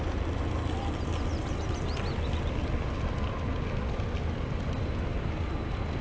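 Distant SM42 diesel shunting locomotive hauling a train of loaded coal wagons, a steady low engine drone with the wagons rolling along the track. A few high bird chirps come about one to two seconds in.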